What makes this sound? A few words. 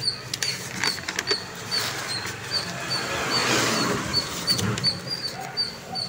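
chirping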